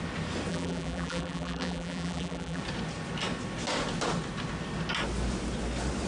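About six sharp clicks and taps at irregular intervals, loudest near the middle, as the bamboo ribs and the wooden lamp form are handled, over a steady low hum.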